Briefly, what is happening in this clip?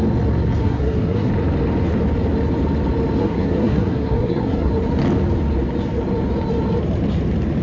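Heavy wind buffeting on a GoPro action camera's microphone while riding an e-bike: a loud, steady rumble.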